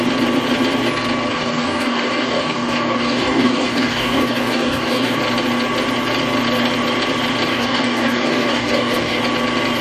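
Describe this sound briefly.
WEN 4225 floor drill press running at about 400 RPM while a 1/4-inch cobalt drill bit cuts into hot-rolled steel plate: a steady motor hum with a steady whine over it.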